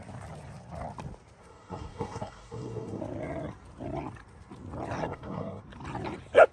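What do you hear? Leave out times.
Two three-month-old Dogo Argentino puppies play-fighting to settle dominance: low growling in stretches.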